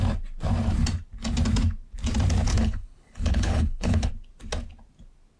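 Popsicle-stick model house being turned by hand on a tabletop, its wooden base scraping and clattering in about six short bursts, then a few light clicks.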